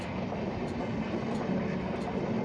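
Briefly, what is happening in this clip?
Diesel locomotive and a long rake of passenger coaches passing at speed.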